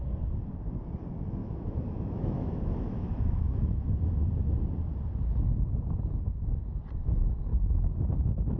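Wind rushing and buffeting against a GoPro's microphone in paraglider flight, a steady low rumble with heavier gusts in the last few seconds.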